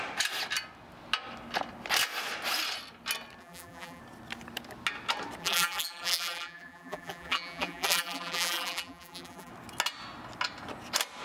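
Cordless ratchet with a 12 mm socket run in many short bursts, backing out bolts, with metal clinks and rattles between the bursts.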